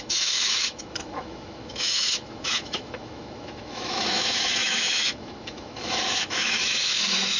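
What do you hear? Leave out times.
Laguna Revo 18|36 wood lathe running with a steady hum while a turning tool cuts into a spinning Afghan pine box blank.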